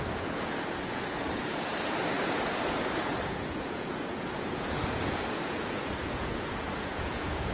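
Sea waves washing, with wind blowing on the microphone: a steady rushing noise.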